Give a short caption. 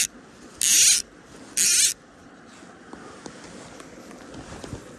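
Fly line being stripped in by hand close to the microphone.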